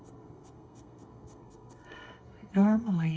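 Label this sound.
pastel pencil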